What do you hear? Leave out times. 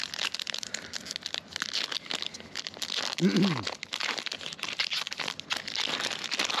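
A foil Donruss Optic basketball card pack being crinkled and torn open by hand.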